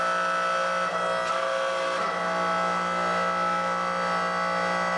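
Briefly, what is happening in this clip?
Electric motor driving a log splitter's hydraulic pump, running steadily as a hum with several steady high tones while the ram is cycled down and up on its first test run.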